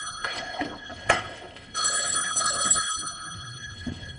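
Desk telephone ringing: one ring ends just after the start and another comes about two seconds in, lasting about a second and a half. A sharp knock sounds about a second in.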